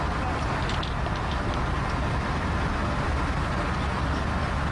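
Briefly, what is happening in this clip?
A golf club striking a teed-up ball on a tee shot.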